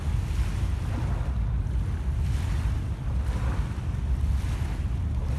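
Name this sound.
waves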